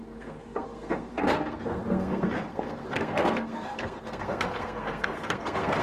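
Hydraulic excavator at work: its engine runs with a steady hum while the steel bucket scrapes into the earth, with repeated knocks and clatter of soil and stones.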